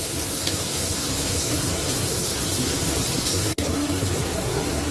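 Onions, capsicum and green tomatoes sizzling steadily in hot oil in a cast iron skillet while being stir-fried. The sound drops out for an instant about three-quarters of the way through.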